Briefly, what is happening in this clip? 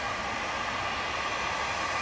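Embraer Legacy business jet's twin rear-mounted turbofans whining steadily at taxi power as it rolls past.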